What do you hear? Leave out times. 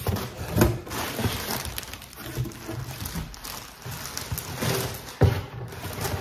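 Plastic packaging crinkling and rustling in irregular bursts as it is handled and unwrapped, with a few dull thunks.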